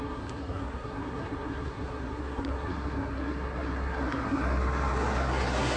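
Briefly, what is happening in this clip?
Steady tyre-on-asphalt and wind noise from a bicycle ride, with a faint steady hum.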